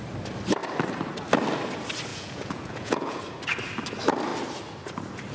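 Tennis rally on a hard court: sharp racquet-on-ball strikes, one after another, starting with the serve about half a second in, with players' footsteps and a low crowd murmur.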